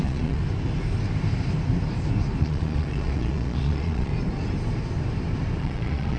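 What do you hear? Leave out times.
Steady road and engine rumble heard inside a car's cabin while driving on a snow-covered highway, with the hiss of tyres on snow and slush.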